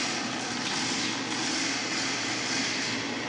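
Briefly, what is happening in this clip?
Loud, steady machinery noise: a constant low hum with a dense hiss over it that swells and fades a little.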